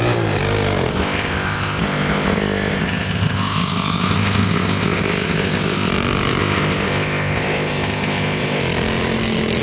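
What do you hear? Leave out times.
Go-kart engine at racing speed on a dirt oval, heard from on board.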